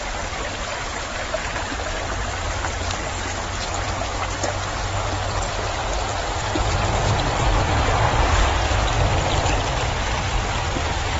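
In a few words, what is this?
stream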